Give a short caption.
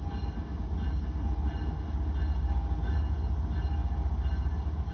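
Three GE ES44C4 diesel locomotives getting a freight train under way after a hold, their deep engine rumble swelling steadily louder as they come closer.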